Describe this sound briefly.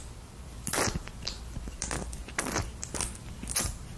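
Plastic liquid-lipstick tubes and their caps handled and tapped close to the microphone.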